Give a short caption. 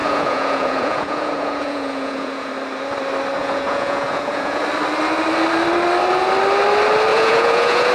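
Sport motorcycle engine heard onboard at track speed, its pitch falling and rising as the bike brakes and accelerates through corners.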